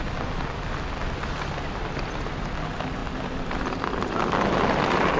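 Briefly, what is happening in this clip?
Steady rain falling on a city street, a continuous hiss flecked with faint ticks of drops.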